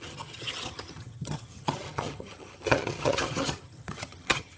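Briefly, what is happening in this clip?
Cardboard packaging and a paper card rustling and scraping as they are handled and pulled out of a box.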